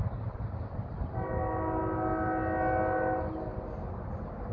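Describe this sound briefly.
Approaching diesel freight train rumbling low and steady.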